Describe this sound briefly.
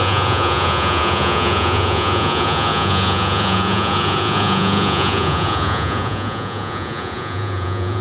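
Belarus tractor diesel engines running hard under load as a heavily loaded sugarcane trolley is pulled, putting out black exhaust smoke.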